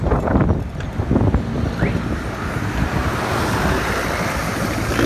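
Wind rushing over the microphone of a bicycle on a downhill run, rising and falling in gusts, with road traffic behind it. A passenger jeepney's engine and tyres grow louder from about halfway in as it comes up to overtake near the end.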